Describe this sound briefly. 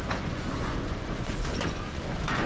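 Airport baggage carousel running with a steady low rumble, with scattered knocks and thuds of suitcases being dropped onto and pulled off the belt.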